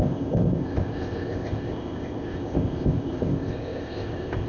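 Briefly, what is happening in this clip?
Soft taps and light knocks from hands pressing pie dough into a pie dish on a wooden cutting board.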